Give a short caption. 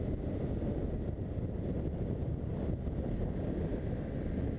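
Steady low wind rush on a helmet-mounted camera's microphone at road speed on a BMW F750GS motorcycle, with the engine and tyre noise blended in underneath.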